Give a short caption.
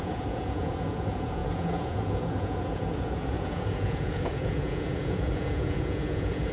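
Steady low machine hum of a workshop room, with a couple of faint light clicks as the opened laptop is handled.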